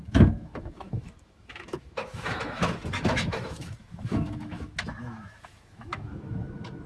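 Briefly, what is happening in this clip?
Someone climbing into a tractor cab.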